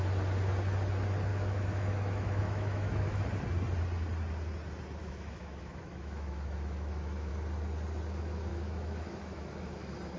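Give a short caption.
Airport baggage tug driving across the ramp: a steady low rumble from the moving vehicle.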